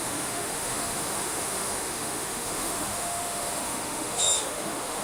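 Shark DuoClean vacuum cleaner running steadily on a rug: an even motor rush with a thin, steady high whine. A pet bird chirps briefly about three quarters of the way through.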